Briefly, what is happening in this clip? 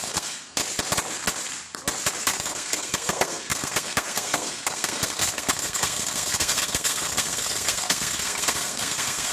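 A 16,000-count firecracker roll going off in a rapid, continuous chain of loud bangs.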